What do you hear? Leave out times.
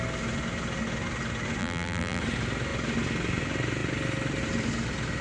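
Diesel engine and hydraulics of a Sumitomo SH210 long-reach excavator running steadily under load as it swings and dumps its bucket, with a constant hum and a steady whine.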